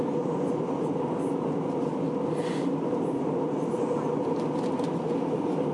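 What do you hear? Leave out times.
Steady cabin drone inside an Airbus A321-231 in flight: the rush of airflow and the hum of its IAE V2500 turbofan engines, with an even, unchanging tone.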